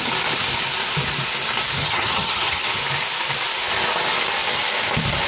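Chopped bok choy and broccoli sizzling and crackling in hot olive oil in a pan, as more pieces are tipped in. A dull thump near the end.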